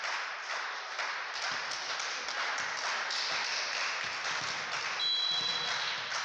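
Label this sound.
whistle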